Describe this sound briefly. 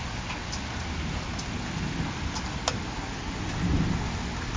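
Steady rain falling during a thunderstorm.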